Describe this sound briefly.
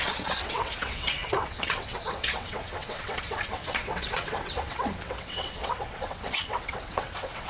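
Raw eggs being cracked against and into a steel bowl: scattered sharp clicks and knocks.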